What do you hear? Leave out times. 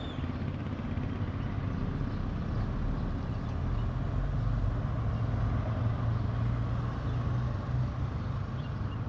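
A motor scooter's small engine running steadily while riding, under road and wind noise that swells and eases with speed.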